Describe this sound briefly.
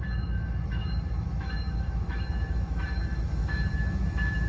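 Multi-tone air horn of a Kansas City Southern GE ET44AC locomotive sounding for a grade crossing.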